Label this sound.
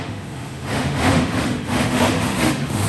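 monster truck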